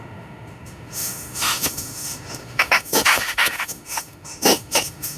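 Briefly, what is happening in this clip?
Irregular scuffing footsteps and shoe scrapes on a concrete floor.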